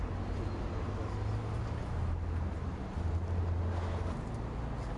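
Street traffic with a low, steady rumble of a motor vehicle running close by, swelling a little around the middle.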